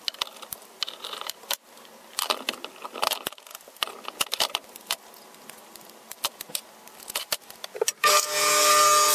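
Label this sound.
band saw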